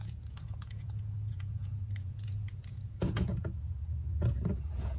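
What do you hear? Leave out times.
Plastic action figure being handled as its hands are popped off and swapped on the wrist pegs: scattered small clicks and rustles.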